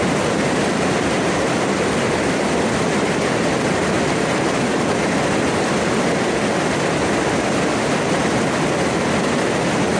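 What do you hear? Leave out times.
Rushing water of a river stream.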